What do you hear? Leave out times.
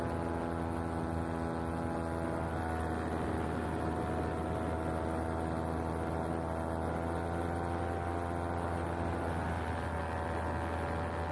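Paramotor engine and propeller running steadily in flight, a droning note with strong harmonics.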